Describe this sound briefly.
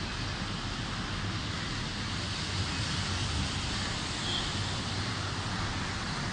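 Heavy rain pouring steadily: an even, continuous hiss.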